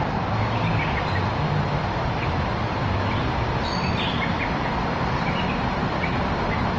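Outdoor ambience: a steady hiss and low rumble, with scattered short bird chirps throughout.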